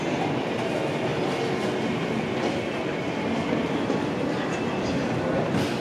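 Steady low rumbling background noise of a busy building interior, with no single event standing out.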